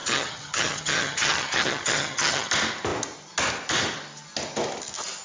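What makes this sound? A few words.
hammer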